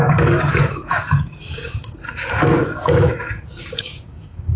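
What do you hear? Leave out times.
Water dripping and trickling into a flooded hole around a leaking plastic water pipe, with about six sharp knocks and clicks as the pipe and its fittings are handled.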